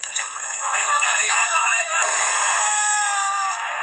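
A crowd of men shouting over a dense, continuous barrage of shotgun fire. It builds in the first second and stays loud throughout.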